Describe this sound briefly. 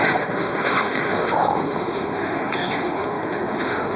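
A dog making a few short, faint noises while it plays.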